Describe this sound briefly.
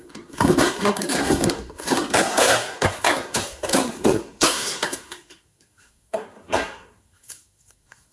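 Slime and soft clay handled by hand: sticky clicks and crackles.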